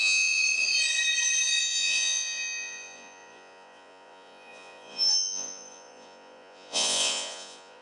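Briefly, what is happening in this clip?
A rail retarder in a hump yard clamping the wheels of a rolling freight wagon.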